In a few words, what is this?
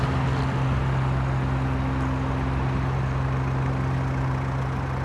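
van engine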